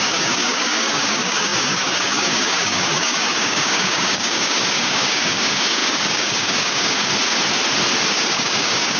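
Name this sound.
river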